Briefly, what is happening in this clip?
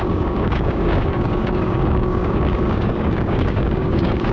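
Wind buffeting the microphone while riding a Can-Am Ryker 900 at a steady cruising speed. Under the wind, the three-cylinder engine drones at an unchanging pitch.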